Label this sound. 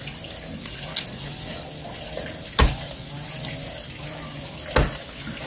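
knock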